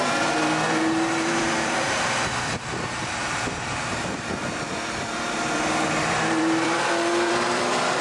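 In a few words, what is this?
car engine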